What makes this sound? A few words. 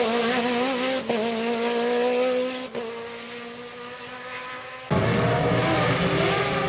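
race car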